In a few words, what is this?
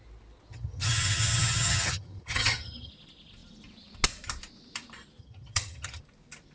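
cordless drill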